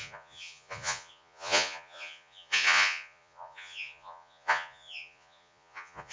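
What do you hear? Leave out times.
Kitchen knife cutting through a raw bitter gourd on a plastic chopping board: a run of irregular crunchy cuts and knocks on the board.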